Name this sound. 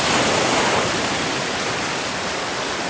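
noise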